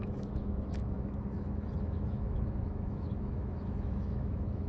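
Steady low hum of a boat's electric trolling motor running, over a low rumble of wind on the microphone, with a few faint ticks.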